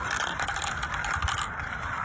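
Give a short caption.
Glass marbles rolling round the clear plastic funnel bowls of a toy marble run: a steady rolling whir, broken by sharp clicks and clacks as marbles knock together and drop through the plastic tubes.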